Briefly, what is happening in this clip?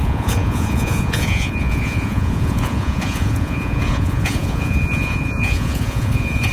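Metal spatula and ladle scraping and clinking against a large steel frying pan as noodles and eggs are stir-fried.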